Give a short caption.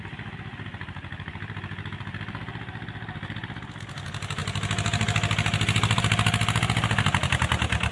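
Small Mahindra tractor's diesel engine running steadily while tilling wet ground with a rotary tiller.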